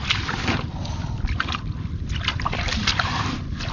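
Shallow muddy water sloshing and splashing as hands work through it, with scattered short splashes and knocks.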